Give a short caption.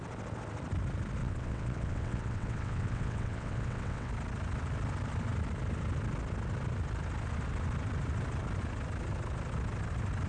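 Helicopter noise heard from on board.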